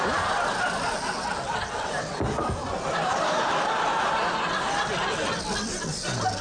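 A large studio audience laughing steadily.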